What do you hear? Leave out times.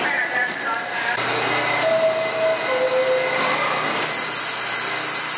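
New York City subway train running through a station.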